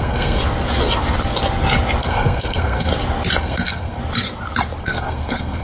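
Chopsticks and a fork clicking and tapping against plates while eating, in scattered sharp ticks that come thicker and louder from about halfway in.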